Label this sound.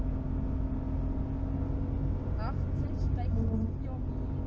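car engine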